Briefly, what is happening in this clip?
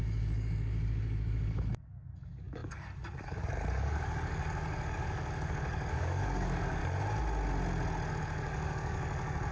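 Kubota L2900 tractor's three-cylinder diesel engine running steadily.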